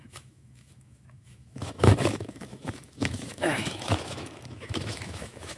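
Footsteps crunching over dry, cracked mud, with the loudest crunch about one and a half seconds in, followed by rustling as a wild spotted dove is grabbed and flaps its wings in the hand.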